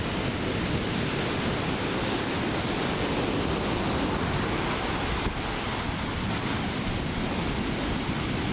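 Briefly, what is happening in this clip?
Ocean surf breaking and washing up a sandy beach: a steady, unbroken rush of waves.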